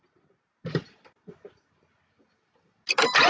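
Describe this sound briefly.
A few thumps.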